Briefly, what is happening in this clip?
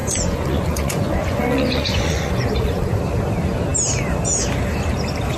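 Birds chirping.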